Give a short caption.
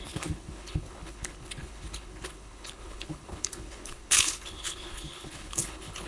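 Close-miked eating sounds of two people eating rice and curry with their hands: chewing, soft wet mixing of rice and scattered clicks, with a few sharper clicks along the way.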